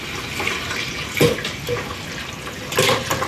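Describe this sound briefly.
Milk and yogurt-culture mixture pouring from a metal pot into a plastic tub, a faint liquid splashing that ends in a thin trickle.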